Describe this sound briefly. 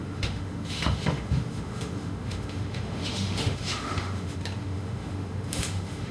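A metal pry tool knocks, clanks and scrapes against an old ceiling electrical box as the box is pried down out of the drywall and its nails are worked loose from the joist. The knocks are scattered.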